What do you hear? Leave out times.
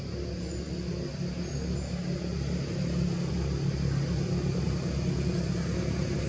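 A low, steady engine hum that slowly grows louder, with a few faint high bird chirps.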